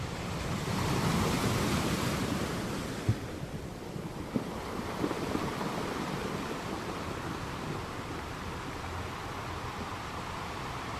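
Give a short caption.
Ocean surf on a beach soundscape: two waves surge in and wash out.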